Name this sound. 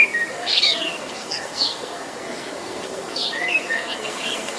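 songbirds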